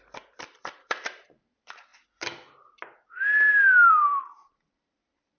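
A deck of tarot cards shuffled by hand, the cards snapping together about four times a second for a couple of seconds. Then comes a single loud whistled note, about a second long, that slides down in pitch.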